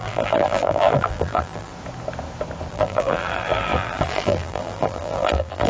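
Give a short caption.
Shoes scuffing and stepping on concrete right beside a drone's ground-level camera, with irregular knocks and rubbing as a hand handles the DJI Phantom quadcopter the camera is mounted on.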